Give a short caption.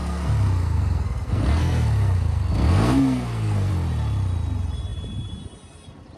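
Bajaj Pulsar NS125's single-cylinder engine under way.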